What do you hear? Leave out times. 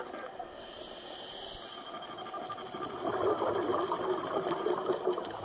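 Scuba diver's exhaled bubbles from the regulator, heard underwater.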